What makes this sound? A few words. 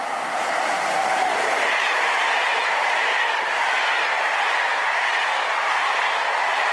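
passenger train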